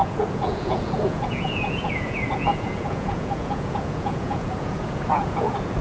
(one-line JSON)
{"title": "Lac de Mondely, La Bastide-de-Sérou, France - Mondely Lake", "date": "2018-03-20 12:20:00", "description": "Around the Monday Lake, birds, rain… zoom H6", "latitude": "43.05", "longitude": "1.44", "altitude": "389", "timezone": "Europe/Paris"}